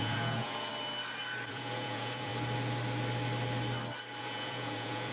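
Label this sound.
table saw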